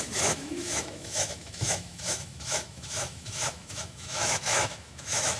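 Gloved hands rubbing dried seed heads against a wooden-framed mesh screen in steady back-and-forth scratchy strokes, about two a second. This is hand-threshing: breaking the plant material down so the seeds fall free of the chaff.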